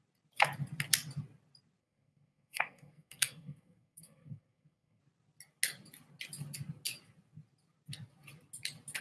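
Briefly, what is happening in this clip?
Tarot cards being shuffled and handled.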